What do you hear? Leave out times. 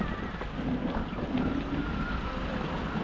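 Steady rumble of wind on the microphone and bicycle tyres rolling along a trail, with scattered light clicks and rattles.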